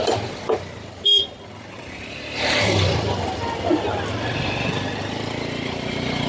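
Steady road-traffic noise, with a brief loud beep like a horn toot about a second in and a couple of sharp clicks just before it; a swell of passing-vehicle noise follows around two and a half seconds in.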